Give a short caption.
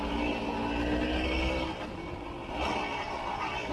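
Honda CRM250's two-stroke single-cylinder engine under way, its pitch rising and falling with the throttle.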